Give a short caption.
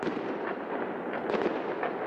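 Fireworks display: aerial shells bursting in quick succession, many sharp bangs and crackles over a steady rumble.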